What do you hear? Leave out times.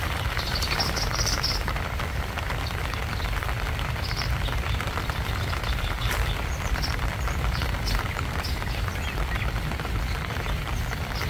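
Steady rain falling on a lake surface, with a constant low rumble underneath and scattered faint high chirps.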